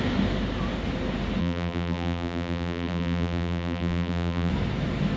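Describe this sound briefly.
Steady rumble of a passenger ferry under way, heard from its open deck: engine noise mixed with wind buffeting the microphone and water rushing past the hull.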